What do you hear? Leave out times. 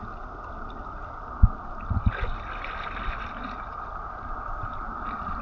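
Water sloshing and lapping against a kayak's hull over a steady hiss.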